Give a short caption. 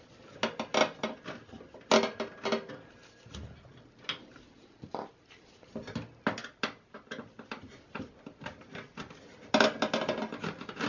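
Torx screwdriver taking motherboard screws out of a steel PC case: irregular metallic clicks, scrapes and clinks of the tool and loose screws against the chassis.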